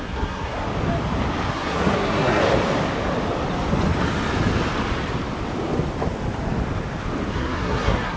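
Small surf washing onto a sandy beach, with wind rumbling on the microphone.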